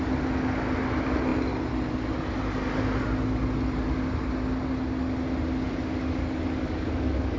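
City street traffic noise with a steady low hum.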